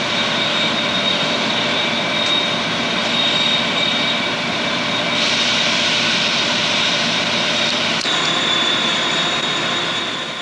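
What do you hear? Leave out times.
Locomotive running in a rail yard: a loud, steady mechanical drone with a constant high whine.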